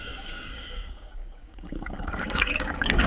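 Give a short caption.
Scuba regulator breathing heard underwater: a hissing inhalation through the demand valve.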